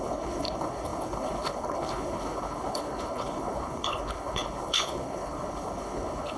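Metal fork clinking on a ceramic plate three times in quick succession, the last the sharpest, about three and a half to four and a half seconds in, while spaghetti is twirled. Faint small clicks of chewing over quiet room noise.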